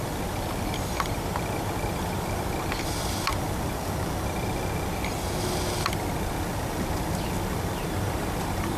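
Steady quiet outdoor background broken by three sharp clicks, the middle one, about a third of the way in, much the loudest, with a few fainter ticks between them.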